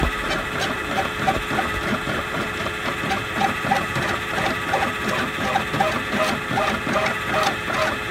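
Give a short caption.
Stepper motors of a CNC gantry pen plotter running as the pen traces curved strokes: a steady whine of several held tones with a fast, even pulsing.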